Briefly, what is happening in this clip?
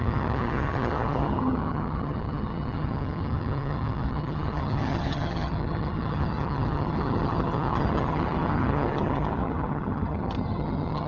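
Mobility scooter running along a roadside path: a steady rumble with a thin high electric-motor whine. Several cars pass on the road alongside.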